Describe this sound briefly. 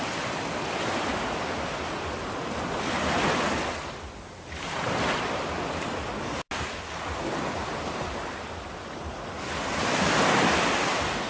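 Ocean surf.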